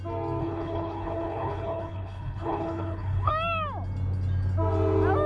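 A Scottish terrier howling: one rising-and-falling howl about three and a half seconds in, then a long falling howl near the end. Behind it, a horn of several notes sounds in long steady blasts.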